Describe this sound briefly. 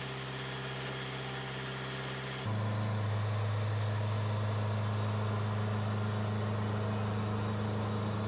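Wood-Mizer band sawmill's engine running steadily.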